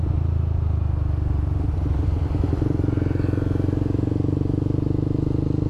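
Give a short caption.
Yamaha R15 v2's single-cylinder engine, fitted with an aftermarket exhaust pipe, running steadily while the bike is ridden.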